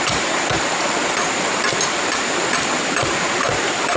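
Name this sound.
tool strikes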